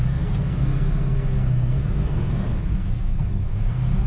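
Holden 308 V8, fitted with a new hydraulic roller cam and lifters, running under light throttle as the car pulls away, heard from inside the cabin. Its low note steps up slightly as it moves off.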